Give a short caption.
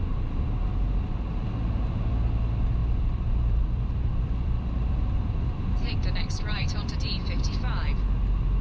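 Car cabin noise while driving: a steady rumble of engine and tyres.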